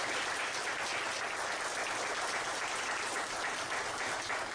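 A large group of people applauding, a steady round of clapping.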